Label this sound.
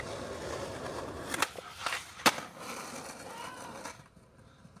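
skateboard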